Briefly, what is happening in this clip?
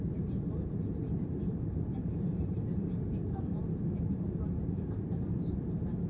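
Steady drone of a jet airliner's engines and airflow heard from inside the passenger cabin in flight: an even, deep rumble that does not change.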